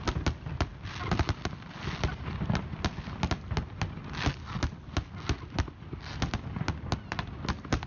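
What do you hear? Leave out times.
Fireworks display.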